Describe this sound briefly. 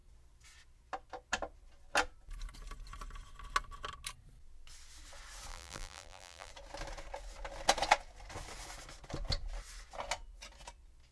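Dell OptiPlex 9020 Micro being taken apart by hand: the metal cover sliding off, the front panel unclipping and the plastic drive caddy lifting out. Scattered sharp clicks and snaps.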